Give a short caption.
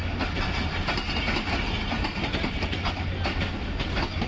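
A train running on the tracks: a steady low hum under a continuous rumble, with frequent wheel clicks over the rail joints.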